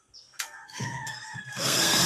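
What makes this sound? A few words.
cordless drill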